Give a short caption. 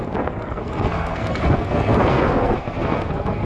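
Mi-2 helicopter flying a low pass: the steady high whine of its twin turboshaft engines over the continuous beat of the main rotor.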